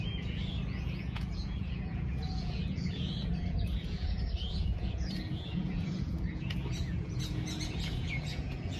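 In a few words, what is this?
passing vehicle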